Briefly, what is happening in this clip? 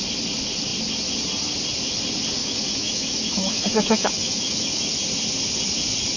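Steady chorus of insects, a fast pulsing high buzz.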